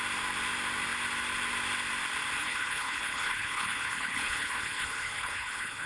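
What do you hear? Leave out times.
Honda XR650 single-cylinder dual-sport engine running at speed, with wind and tyre noise.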